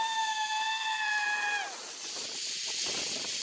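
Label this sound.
whistle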